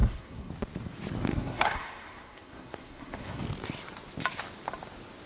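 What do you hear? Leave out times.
Wooden practice swords (bokken) clacking against each other, with footsteps thudding and scuffing on a hardwood floor.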